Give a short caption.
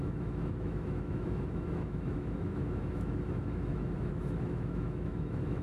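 Steady cabin drone of an Airbus A320-family jet airliner in flight, heard from a window seat: engine and airflow rush with a few steady humming tones, unchanging throughout.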